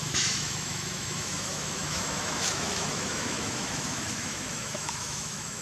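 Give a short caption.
A passing motor vehicle.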